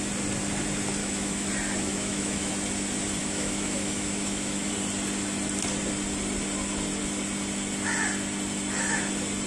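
Steady background hum, with one sharp click about six seconds in and a few short, faint bird-like calls near the end.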